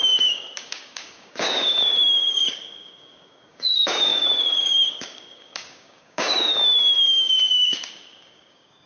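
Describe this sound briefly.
A 200-shot 0.8-inch fireworks cake firing.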